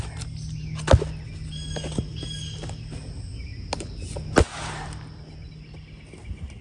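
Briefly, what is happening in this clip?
A Gransfors Bruk Cruiser axe, a two-and-a-half-pound head, chopping and splitting firewood on the ground.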